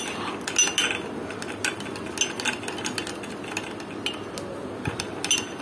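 Metal teaspoon beating instant coffee, sugar and a splash of hot milk in a glass cup to whip it creamy: a steady scraping with irregular clinks of the spoon against the glass. The clinks are loudest about half a second in and near the end.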